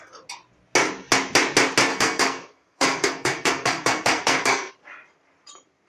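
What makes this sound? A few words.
hammer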